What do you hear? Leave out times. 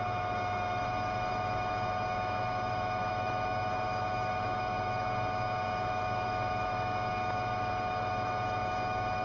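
Steady, unchanging hum made of several constant tones, the loudest a mid-pitched whine, over a low drone. Nothing starts or stops.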